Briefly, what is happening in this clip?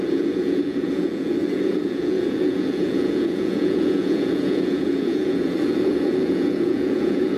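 Gas forge burner running lit, a loud, steady rushing noise that holds unbroken.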